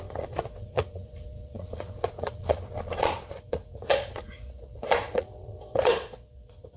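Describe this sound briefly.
Hard plastic cover being pushed and snapped into place by hand: a string of sharp plastic clicks and knocks at irregular intervals, about nine in all.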